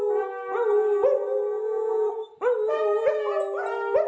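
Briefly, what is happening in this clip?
Several Samoyeds howling together in long, held, wavering notes.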